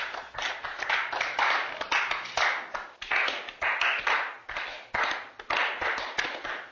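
Nightclub audience applauding, the clapping swelling and dipping in quick waves.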